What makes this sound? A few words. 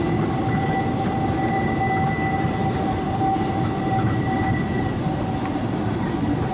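tram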